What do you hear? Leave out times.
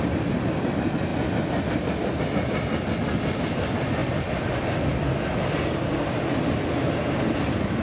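Freight train cars rolling past at steady speed: a continuous rumble with wheels clicking over the rail joints.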